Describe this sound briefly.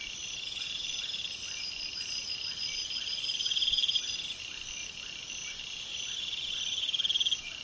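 Night chorus of insects.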